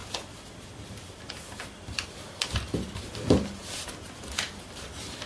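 A sheet of silver and gold kraft paper being folded and creased by hand: scattered small crackles and taps of the paper, with a few sharper ones around the middle.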